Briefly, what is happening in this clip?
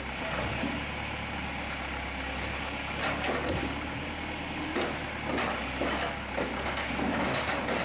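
John Deere backhoe loader's engine running steadily while the bucket works at broken concrete slab, with scattered short clanks and knocks of steel on concrete throughout.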